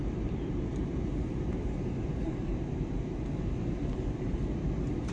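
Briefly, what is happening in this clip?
Steady low rumble of an airliner cabin in flight: engine and airflow noise heard from inside the cabin.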